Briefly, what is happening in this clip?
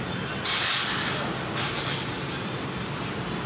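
Street traffic noise: a steady low engine hum under a constant hiss.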